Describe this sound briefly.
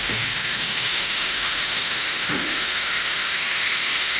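Pork chops sizzling steadily in hot oil in a nonstick frying pan.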